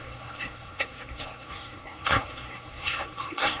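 Tarot cards being handled: a few faint ticks, then a sharp click about two seconds in and another shortly before the end.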